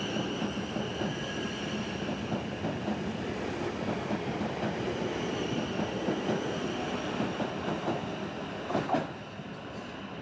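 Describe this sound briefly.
South Western Railway Class 450 Desiro electric multiple unit running past, its traction motors giving a wavering electric whine over the rumble and clatter of wheels on rail.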